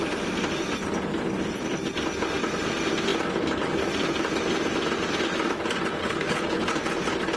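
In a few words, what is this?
drill press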